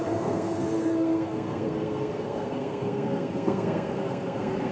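Hanshin 1000 series electric train running, with the whine of its Mitsubishi IGBT-VVVF inverter and traction motors heard as several steady tones over continuous wheel-and-rail rumble, as the train approaches a station stop.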